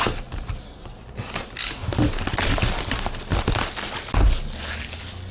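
Plastic shrink-wrap being torn and crinkled off a cardboard trading-card hobby box, a run of sharp crackles. A heavier knock comes about two-thirds of the way through, as the box is set down on the table.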